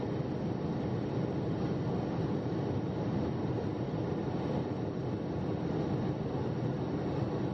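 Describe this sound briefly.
Steady engine and airflow noise inside the cabin of a Boeing 777 jetliner on descent, an even rushing roar heard from a window seat beside the engine.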